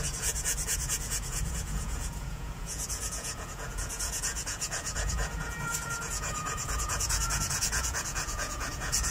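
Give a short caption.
Sharpie permanent marker's felt tip rubbing on paper in quick short strokes while colouring in, a soft scratchy hiss, with a few brief pauses between stretches of strokes.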